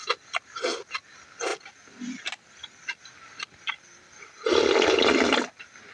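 Eating sounds: short smacking clicks, then about a second of loud slurping as snail broth is drunk straight from the rim of a large metal bowl.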